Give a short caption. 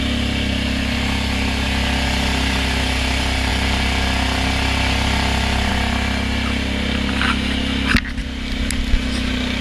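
ATV engine running steadily under load as the quad churns through shallow muddy water.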